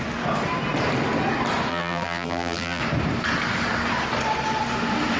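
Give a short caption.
Ice hockey play on an indoor rink: skates scraping on the ice and repeated sharp clacks and thuds of sticks, puck and boards, with one louder knock late on. Players' voices call out over a steady low hum.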